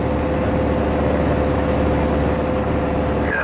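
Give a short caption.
Steady drone of a Piper light aircraft's piston engine and propeller in cruise, heard inside the cabin, with a constant hum of several steady tones over a rushing noise.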